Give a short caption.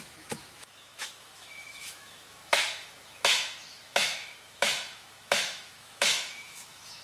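A wooden stick striking and jabbing into sandy soil while wooden stakes are worked into the ground.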